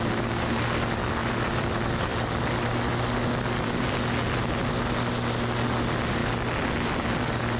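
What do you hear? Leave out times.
Light aircraft's piston engine and propeller running at a steady cruise: a constant drone with a thin high whine over it and a rush of noise.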